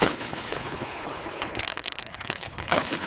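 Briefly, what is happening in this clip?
Consumer-grade (1.3G) aerial firework shells bursting overhead.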